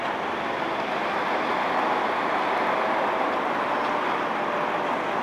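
Steady, even drone of construction-site machinery, with no distinct knocks or changes.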